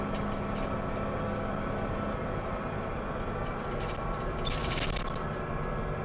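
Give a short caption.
Inside the passenger cabin of a 1998 Scania K124EB coach under way: its rear-mounted turbocharged 12-litre six-cylinder DSC 12 diesel runs steadily, an engine the uploader calls rather bad sounding. Scattered clicks and knocks come from the cabin, the loudest one late on.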